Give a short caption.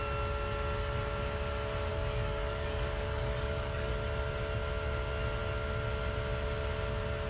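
Porsche 911 GT3 R race car's naturally aspirated flat-six heard from inside the cockpit, held flat out at high revs with its pitch climbing very slowly, over a heavy low rumble.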